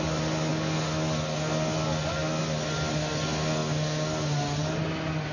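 An engine running steadily, a constant low hum with a broad rushing noise over it that drops away about five seconds in.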